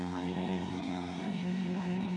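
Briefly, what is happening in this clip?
Engine and propeller of a full-size radio-controlled Demoiselle replica aircraft in flight overhead, a steady, even-pitched drone.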